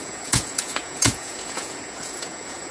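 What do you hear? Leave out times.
A series of sharp knocks or snaps at irregular intervals.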